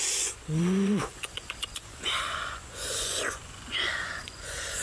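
A person eating with his fingers: loud breathy sniffs and exhalations through the nose and mouth, and a pitched 'mmm' of enjoyment about half a second in. This is followed by a quick run of wet lip smacks and chewing clicks.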